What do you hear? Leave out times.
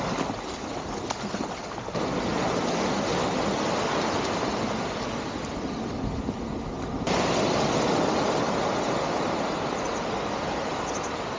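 Surf washing in the shallows and onto the beach, with wind buffeting the microphone. The noise jumps or drops abruptly a few times.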